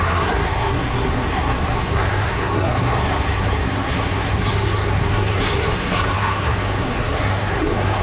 Ascolto il tuo cuore, città. I listen to your heart, city. Several chapters **SCROLL DOWN FOR ALL RECORDINGS** - Three ambiances in the time of COVID19 Soundscape
"Three ambiances in the time of COVID19" Soundscape
Chapter XXVIII of Ascolto il tuo cuore, città. I listen to your heart, city
Monday March 30 2020. Fixed position on an internal terrace at San Salvario district Turin, twenty days after emergency disposition due to the epidemic of COVID19.
Three recording realized at 2:00 p.m., 5:00 p.m. and 8:00 p.m. each one of 4’33”, in the frame of the project Ambiance Confinement, CRESSON-Grenoble research activity.
The three audio samplings are assembled here in a single audio file in chronological sequence, separated by 5'' of silence. Total duration: 13’50”
Torino, Piemonte, Italia, 30 March 2020